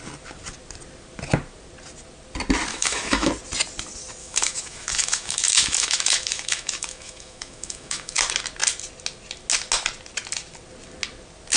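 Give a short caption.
Foil wrapper of a 2006 Fleer Ultra football card pack being torn open and crinkled by hand, in irregular crackling bursts.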